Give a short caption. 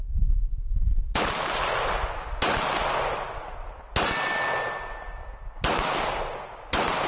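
Springfield Armory SA-35 9mm pistol fired in an unhurried string.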